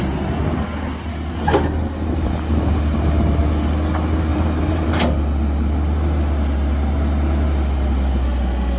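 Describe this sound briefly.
Heavy diesel engine of an excavator loading a dump truck, running continuously, its note rising and falling as the load changes.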